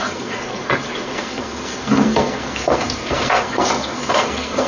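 A bathroom sink tap running in a steady rush of water as hands are washed under it, with a few short louder sounds in the second half.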